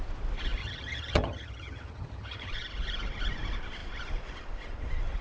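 Wind buffeting the camera microphone, with spells of a fishing reel whirring as a hooked trout is fought. There is a sharp knock about a second in.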